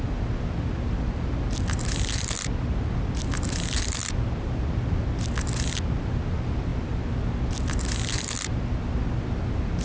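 Low steady room hum with five short, soft rustling hisses about every two seconds.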